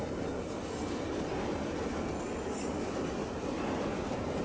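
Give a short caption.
Empty coal wagons of a long Babaranjang freight train rolling past on a curve: a loud, steady rolling noise of steel wheels on rail.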